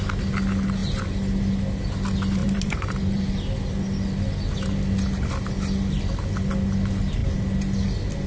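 A cat crunching dry kibble: irregular small crunches and clicks as it chews, with one sharper click near the end. A low hum pulses underneath about once a second.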